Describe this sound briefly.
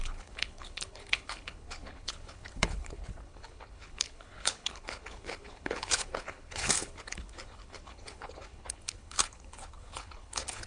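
Close-miked eating sounds: a person chewing and biting food, with crisp crunches and many sharp clicking mouth sounds.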